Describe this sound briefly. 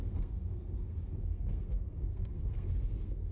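Steady low rumble of the engine and road noise heard inside a Hyundai car's cabin while it is being driven.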